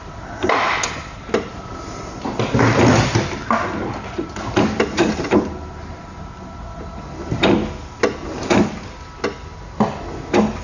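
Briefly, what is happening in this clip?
Cut-out slab of concrete floor grinding and scraping against the edges of the saw cut as a forklift lifts it straight up, with irregular knocks and clunks.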